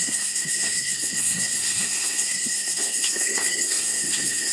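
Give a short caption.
Night insects (kuliglig) calling steadily: a constant high trill with a fast, evenly pulsing shrill chorus above it. Scattered light clicks of dishes sound over it.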